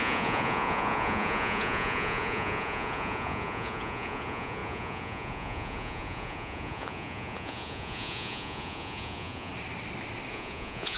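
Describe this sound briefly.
Outdoor ambient noise.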